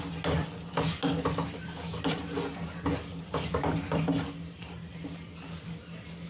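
Wooden spatula stirring chicken and carrots in a large nonstick frying pan, scraping and knocking against the pan again and again, the strokes thinning out about four and a half seconds in.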